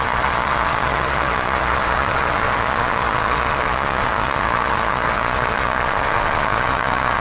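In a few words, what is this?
loader engine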